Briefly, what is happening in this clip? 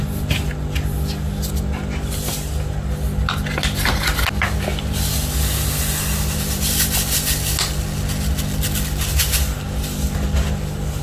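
A spoon and a hand working dry flour mix in a plastic bowl.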